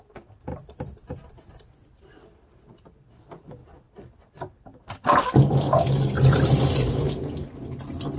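A few faint clicks as the water pump is worked loose from a BMW M52/M54 straight-six, then coolant suddenly gushes out of the engine's water pump opening a little past halfway and splashes below, slowly tapering off.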